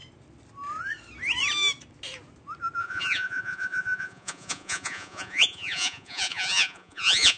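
Indian ringneck parakeet whistling and calling: a run of whistled notes that swoop up and down, a steady trilled whistle held for about a second and a half in the middle, and sharp clicks in between.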